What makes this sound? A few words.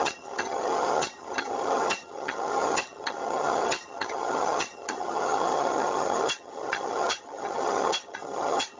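hammer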